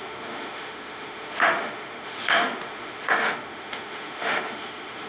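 Kitchen knife slicing through white button mushrooms and striking a wooden cutting board: four cuts about a second apart, the last one softer.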